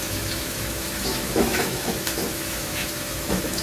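Chopped garlic and onion frying in oil in a wok, a steady gentle sizzle with a few faint pops; the garlic is already browned.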